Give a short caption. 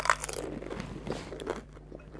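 Close-up mouth sounds of a person chewing a whole fuchka (panipuri): the crisp fried shell, filled with mashed potato and spiced water, breaking up in irregular crunches and wet chewing.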